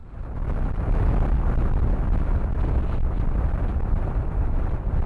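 Wind rushing past a moving car and buffeting the microphone held out of the car window, a loud, rough rush that heavily overloads the low end. It builds up within the first second.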